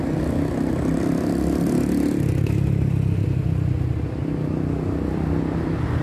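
Road traffic: a motor vehicle's engine passes close by, growing to its loudest about two seconds in and then easing off.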